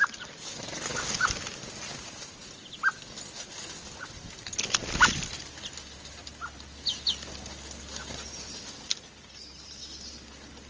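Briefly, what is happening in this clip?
Wings of small garden birds flapping close by as blackbirds, tits and sparrows land on and take off from the rim of a metal water tub, coming in several irregular flurries.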